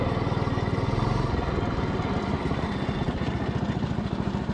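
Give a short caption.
Homemade trike's engine running under a rider, its pitch rising and falling as the throttle opens and closes.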